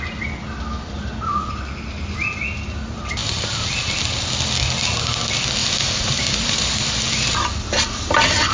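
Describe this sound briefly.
Chopped velvet beans with green chili and garlic sizzling in a clay pot, stirred with a wooden spoon.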